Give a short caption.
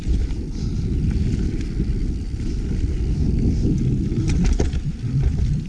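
Mountain bike riding down forest singletrack: a steady low rumble of riding noise with frequent sharp clicks and rattles from the bike over the rough ground.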